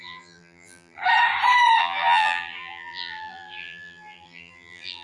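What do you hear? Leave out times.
Roosters crowing.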